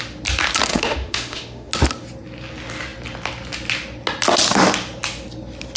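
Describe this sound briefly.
Small plastic animal figures clattering and rustling as they are stirred around in a box full of them: irregular clicks and knocks.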